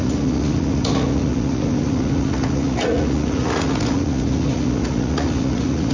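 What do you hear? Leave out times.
Scattered small metallic clicks and rattles of hands working the wires and fittings in an electric fan motor's wiring box, over a steady low hum.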